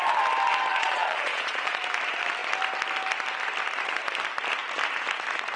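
Audience applauding, with whoops and cheers over the first second or so that then fade, leaving steady clapping.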